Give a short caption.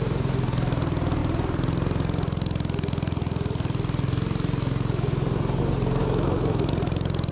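Predator 212 single-cylinder small engine with a stage one kit, powering a go-kart and running hard, its revs rising and falling as it is driven.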